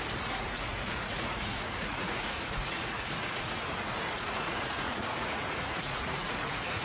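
Steady rain falling on stone paving and roofs, with scattered sharp drip ticks. A few louder knocks come in near the end.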